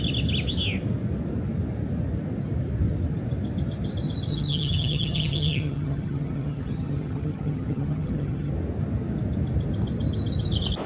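A songbird singing three short phrases, each a quick run of high notes stepping down in pitch and ending in a flourish, over a steady low background noise.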